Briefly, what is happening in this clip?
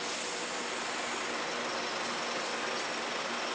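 Hong Kong double-deck electric tram running along the street, heard from the upper deck: a steady rumble of the wheels on the rails and the car body rattling.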